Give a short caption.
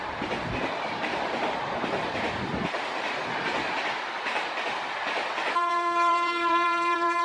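Train running past with a steady rumble of wheels on track.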